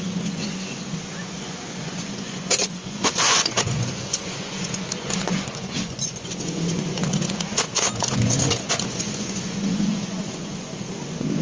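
Small metal carburetor parts clinking and rattling as they are picked up and handled in a plastic basin, with scattered sharp clacks, several a little after the third second.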